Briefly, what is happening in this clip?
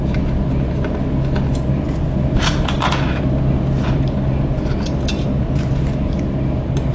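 Black metal chassis parts and small screws clinking, tapping and scraping on a table as a heatsink side panel is fitted to the base plate and screwed in by hand. Scattered single clicks and knocks.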